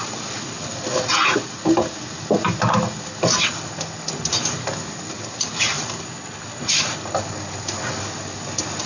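Slotted spatula stirring and scraping fried tempe cubes in sambal around a nonstick wok, giving irregular scrapes and knocks against the pan, over a steady sizzle.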